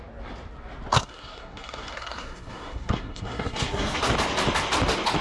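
A sharp knock about a second in, then footsteps crunching quickly on dirt and gravel with the rattle of carried gear as an airsoft player moves along a path.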